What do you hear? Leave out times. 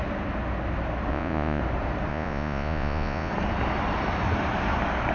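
Steady low drone of passing ships' engines, with a faint steady hum under an even rushing noise.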